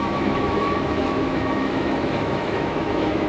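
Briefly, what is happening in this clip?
Oigawa Railway Ikawa Line passenger train running along a viaduct: a steady running noise with a faint whine through it.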